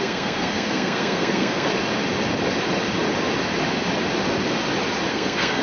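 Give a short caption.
Empty coal train's hopper cars rolling past steadily: a continuous rumble of steel wheels on rail.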